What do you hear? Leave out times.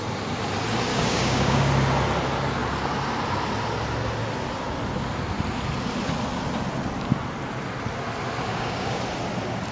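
A car passing on the street.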